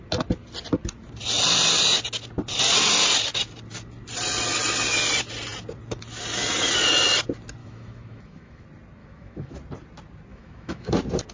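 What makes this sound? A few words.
cordless drill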